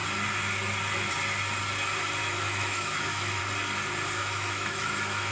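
Chaosheng CS-G8824L paint roller end-cap and core inserting machine running steadily: its vibratory bowl feeders give a constant low hum, with the plastic end caps rattling through the bowls and the cam-driven mechanism working.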